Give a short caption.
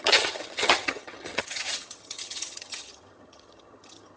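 Plastic and paper packaging of a cup ramen crinkling and tearing as it is opened, in two spells of loud crackly rustling.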